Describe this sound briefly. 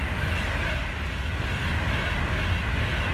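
Electric express trains passing close at speed, three passes one after another with a rush of wheels on rail, each dying away before the next starts.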